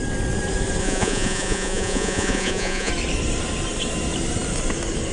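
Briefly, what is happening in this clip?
Go-kart running on track: a steady motor whine over rushing noise.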